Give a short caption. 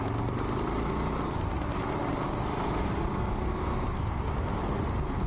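Bajaj Pulsar 220's single-cylinder engine running under way.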